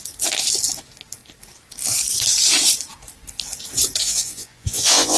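Plastic-foil shampoo sachet crinkling as it is handled and turned over, in irregular rustling bursts with one sharp click near the middle.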